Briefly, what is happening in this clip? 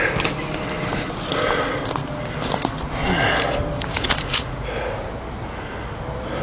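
Footsteps crunching through dry leaf litter, with twigs and branches cracking and brushing as someone pushes through woodland undergrowth. Short bird calls come and go in the background.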